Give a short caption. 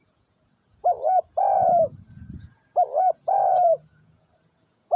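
Spotted doves cooing: repeated short coo notes in quick clusters, nearly continuous.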